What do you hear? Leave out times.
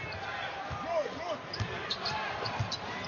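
Basketball game sound in an arena: the ball bouncing on a hardwood court, short squeaks from the players' sneakers, and a steady murmur from the crowd.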